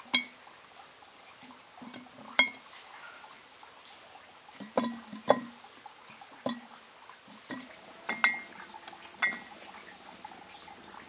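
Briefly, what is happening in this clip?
Glass bottles and a glass bowl clinking and knocking on a tabletop as they are handled, with sliced quince being moved about and dropped into the bottles.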